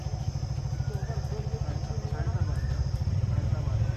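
Motorcycle engine idling steadily close by, with people talking faintly over it.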